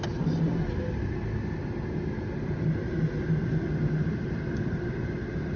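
Car running and rolling, heard from inside the cabin: a steady low rumble of engine and tyres.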